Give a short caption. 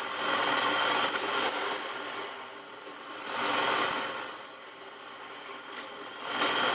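Several metal clinks of drill bits being handled in a tool-chest drawer.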